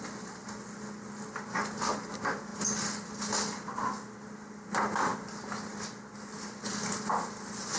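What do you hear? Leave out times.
Hobby knife cutting out a paper shock cord mount on a cutting mat: irregular light scratching strokes, small clicks and paper rustles.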